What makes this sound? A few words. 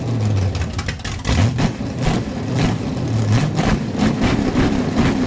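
car engine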